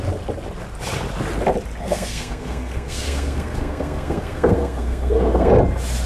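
A large plastic tub being tipped onto its side and shifted on concrete: scrapes and knocks of the plastic, loudest near the end, over a low steady rumble.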